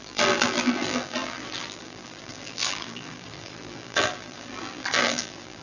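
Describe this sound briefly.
Metal ladle clinking and knocking against a white enamel pot as sheep's-milk whey and curd are ladled and poured off to be strained, with liquid splashing in between. About a dozen sharp knocks come at irregular intervals.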